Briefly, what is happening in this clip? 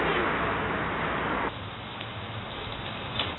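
BMX tyres rolling over pavement under a loud rush of wind on the microphone.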